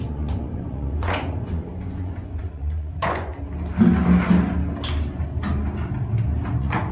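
Plastic toy animals knocking against a plastic basin and tiled floor while they are washed by hand in soapy water: about five scattered knocks and taps, the loudest with a splash about four seconds in. A steady low hum underneath.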